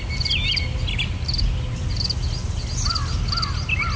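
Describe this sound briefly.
Outdoor field ambience.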